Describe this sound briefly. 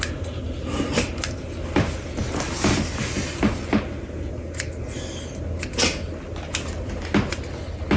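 Kitchen scissors snipping off excess puff pastry dough: a run of irregular, short clicks and snips.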